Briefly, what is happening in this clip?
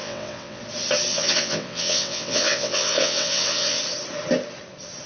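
A sheet of paper being folded by hand on a wooden table: rustling and sliding in uneven patches as it is smoothed and creased, with a few sharp crinkles and taps.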